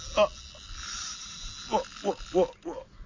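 Spinning reel's drag buzzing steadily as a big pike pulls line off against a light drag setting, stopping about two and a half seconds in. The drag is set light because the thin 0.16 mm line would break if it were tightened.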